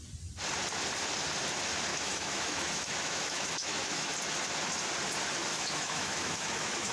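Heavy rain falling steadily onto a wet concrete yard. It starts suddenly just under half a second in.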